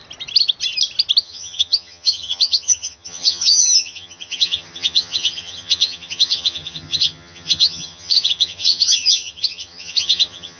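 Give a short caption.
European goldfinches calling and twittering in rapid, unbroken runs of high chirps.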